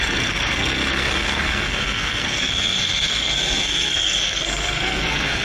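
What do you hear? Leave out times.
Go-kart engine at full throttle, its pitch climbing again and again as it accelerates out of each corner and dropping back as it slows into the next, over a steady hiss of rushing air.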